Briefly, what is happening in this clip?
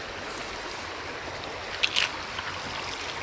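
Shallow river water running steadily over a gravel bed.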